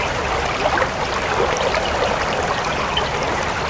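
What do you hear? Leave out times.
Steady rush of running river water, with a few faint short high chirps over it.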